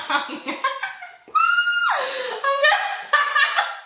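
A woman laughing in quick giggling bursts, with a high-pitched squeal about one and a half seconds in that drops sharply in pitch, then more laughter that fades near the end.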